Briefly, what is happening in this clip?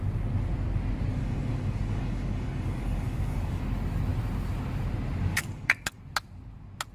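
Car cabin noise while driving.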